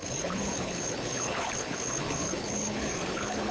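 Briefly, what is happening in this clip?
Water trickling and splashing in a few short clips cut together, each ending in a brief dropout. Under it runs a low hum that rises and falls in pitch, with a high, evenly pulsing tone above.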